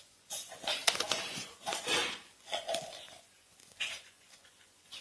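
Soft rustling and scraping of cotton cloth and a wooden embroidery hoop being handled, with thread drawn through the fabric, in several short irregular bursts.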